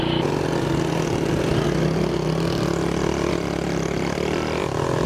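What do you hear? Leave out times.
Small motorcycle engine running steadily while riding.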